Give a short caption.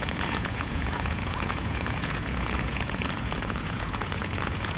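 Rain falling on a wet asphalt path and grass: a steady hiss dotted with many small drop ticks.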